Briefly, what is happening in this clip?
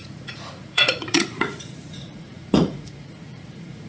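Tableware clinking: a metal spoon knocking against a glass jam jar and glass dessert bowls, and china cups and saucers being handled, in scattered sharp clinks.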